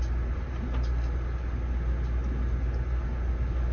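Steady low hum with a faint background rumble, unchanging throughout.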